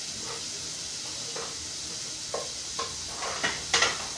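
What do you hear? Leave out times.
Wooden spoon stirring flour and oil in a stainless steel pot as a roux slowly cooks toward brown, with irregular scrapes and knocks of the spoon against the pot over a steady faint sizzle.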